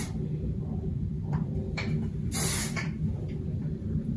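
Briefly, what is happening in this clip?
Sexy Hair Spray & Play Harder aerosol hairspray sprayed onto the hair in about five short hissing bursts, spaced unevenly, two of them close together.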